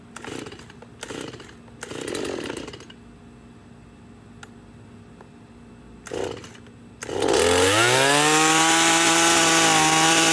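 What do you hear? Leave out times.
Two-stroke STIHL chainsaw being pull-started.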